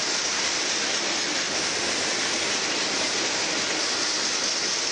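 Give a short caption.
Loaded hopper cars of a Union Pacific aggregate train rolling past at steady speed, wheels clacking over the rail joints in a loud, unbroken rumble and hiss.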